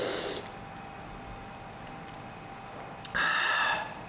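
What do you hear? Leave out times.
A man breathing hard through his open mouth, hissing air in and out against the burn of extremely spicy fire noodles.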